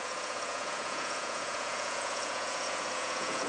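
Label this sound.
tractor engine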